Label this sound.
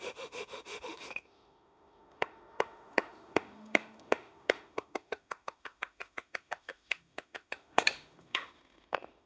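hand saw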